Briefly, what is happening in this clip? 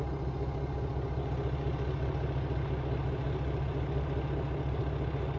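KiHa 120 diesel railcar idling at a standstill with its doors open, its engine a steady low drone.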